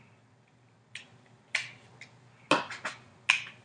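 About six sharp clicks or taps at uneven intervals, starting a little over a second in, over a faint steady low hum.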